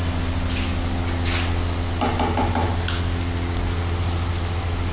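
Dosa batter sizzling on a hot griddle as it is ladled and spread into a round, over a steady low hum. A brief clatter comes a little past the middle.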